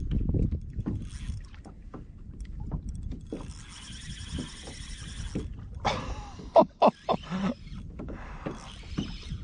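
A fishing reel being wound in, with a regular whirring about four seconds in. Short squeaks and knocks of handling against the kayak follow about six to eight seconds in.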